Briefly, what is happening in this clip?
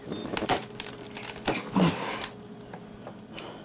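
Scissors and hands working a taped cardboard packing box: irregular rustling, scraping and sharp clicks as the packing tape is cut and the box is handled.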